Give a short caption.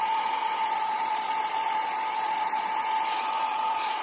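Handheld hair dryer running steadily as it blows on hair: a loud rush of air with a steady whine.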